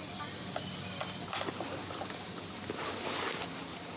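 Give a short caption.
Steady high-pitched insect chorus droning without a break, with a few sharp clicks and a couple of brief rustles.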